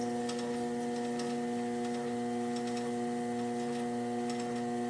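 Electric potter's wheel running with a steady electrical hum made of several fixed tones, with faint scattered ticks as wet clay is shaped by hand on it.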